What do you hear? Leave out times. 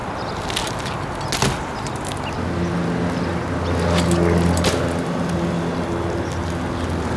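A BMX bike being ridden and manoeuvred on asphalt.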